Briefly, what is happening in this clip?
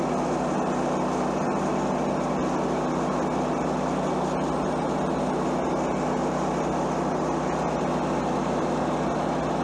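Small gasoline engine of a Woodland Mills HM126 portable bandsaw sawmill running steadily while its band blade is pushed through a maple log.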